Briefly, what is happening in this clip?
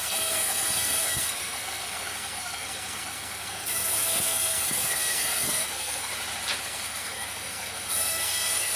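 Engine-driven bandsaw sawmill running steadily.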